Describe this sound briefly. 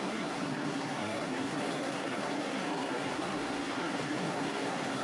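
Atlas TS350 turret slitter rewinder running.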